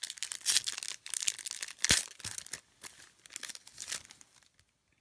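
Foil wrapper of a Pokémon card booster pack crinkling as it is torn open, a rapid crackle with one sharp snap about one and a half seconds in; it stops shortly before the end.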